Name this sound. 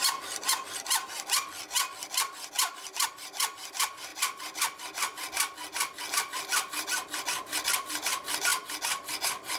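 hacksaw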